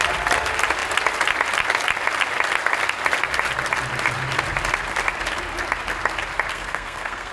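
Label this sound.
applause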